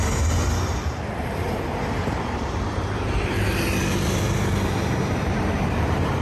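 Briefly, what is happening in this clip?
Road traffic on a city street: several vehicles pass one after another, each swelling and fading with tyre noise.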